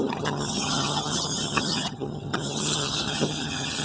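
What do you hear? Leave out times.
Garden hose nozzle spraying water onto an evaporator coil's fins to rinse off foamed coil cleaner.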